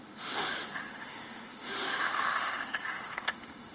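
Two breaths blown hard into a puzzle box's hollow handle tube, a short one and then a longer one, spinning the light aluminium fan inside that turns a threaded rod to drive the latch plunger locked. A few small clicks follow near the end.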